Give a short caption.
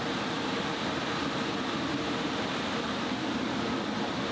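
Factory machine noise.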